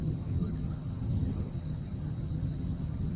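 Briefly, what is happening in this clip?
Crickets chirping in a steady, high-pitched night chorus over a low, uneven rumble.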